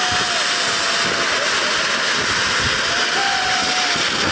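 Steady loud rushing hiss, with faint wavering tones rising and falling behind it.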